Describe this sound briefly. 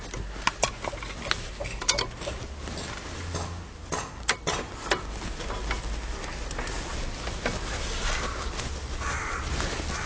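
A screwdriver and a steel spring clip scraping and clicking against a car's front brake caliper as the clip is levered back into its holes. It is a string of sharp, irregular metal clicks and scrapes.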